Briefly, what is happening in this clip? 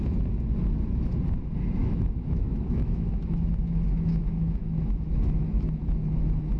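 Cabin noise of an Airbus A320 rolling out and slowing after touchdown: a steady low rumble of the engines and wheels on the runway, with light knocks from the surface.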